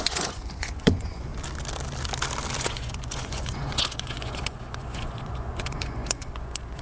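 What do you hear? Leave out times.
Crinkling and crackling of a plastic soft-bait package being handled, in scattered clicks over a steady low rumble.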